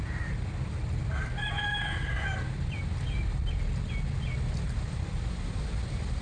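A rooster crows once, a held call of about a second and a half, followed by five short falling chirps from a small bird, over steady wind rumble on the microphone.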